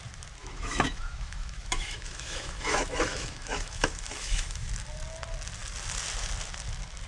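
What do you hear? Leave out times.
Spatula scraping and pressing a broken-rice cake in an aluminium kadai, in irregular scrapes and taps, over a faint sizzle of the rice crisping on the hot pan.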